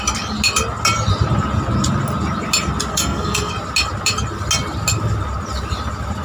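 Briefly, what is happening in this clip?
Metal spoon clinking and scraping against a glazed ceramic plate while noodle soup is eaten, in short irregular clinks, sometimes two or three close together.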